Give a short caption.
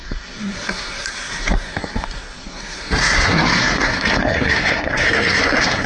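Whitewater rapids rushing and splashing around a kayak.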